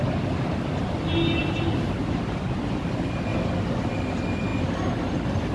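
Steady low background rumble, with a brief faint tone about a second in and thin faint high tones later on.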